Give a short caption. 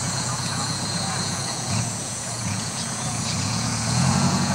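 Steady, high-pitched forest insect chorus, several tones held together without a break.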